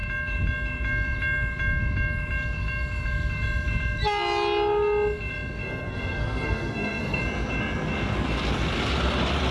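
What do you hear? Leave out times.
Pacific National X class diesel locomotives hauling a loaded grain train, their engines giving a low rumble as they approach.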